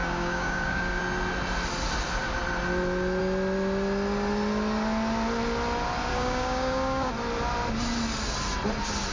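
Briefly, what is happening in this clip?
Supercharged Lotus Exige's engine at full throttle, heard from inside the cockpit: the pitch climbs as it revs out and drops sharply at each upshift.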